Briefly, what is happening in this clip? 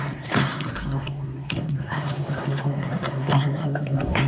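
Hands handling squishy toys: scattered taps, clicks and crackles over a steady low hum.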